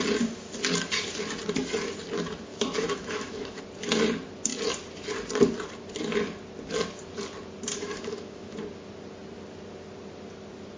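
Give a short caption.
Silicone spatula stirring and scraping sofrito around a stainless steel Instant Pot inner pot, in many short strokes, over a faint sizzle from the sauté setting.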